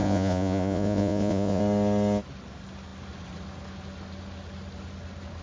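Ferry's ship horn sounding one long, deep, steady blast that cuts off suddenly about two seconds in, leaving a faint low hum.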